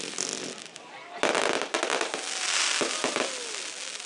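Aerial fireworks going off: a loud burst about one and a half seconds in, followed by a rapid string of sharp cracks and crackling stars, with a few more bangs around three seconds.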